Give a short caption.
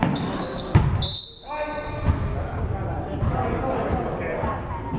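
Basketball bouncing on a hardwood gym floor during a game, mixed with indistinct shouts and chatter from players and spectators, all echoing in the large gymnasium.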